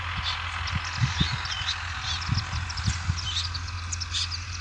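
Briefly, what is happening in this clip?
Small birds chirping in many short, quick calls throughout, with a haze of more distant bird calls beneath and a steady low hum.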